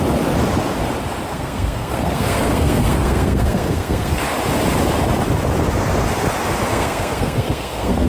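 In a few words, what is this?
ocean waves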